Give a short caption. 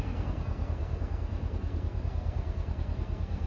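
A 2013 Honda CB500X's 471 cc parallel-twin engine idling steadily at a standstill.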